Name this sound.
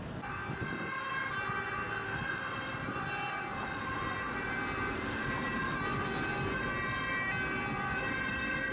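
siren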